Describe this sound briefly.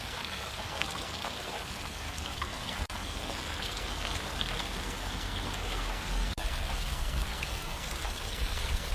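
Small creek flowing, a steady trickling and burbling of water.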